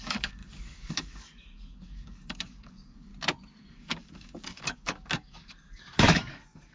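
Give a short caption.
Folding aluminium table being put together: its tubular metal legs and frame clicked and knocked into place in a string of short clicks and knocks.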